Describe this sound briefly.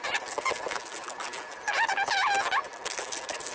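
Foil booster-pack wrapper being crinkled and torn open by hand: a string of crackles and rustles.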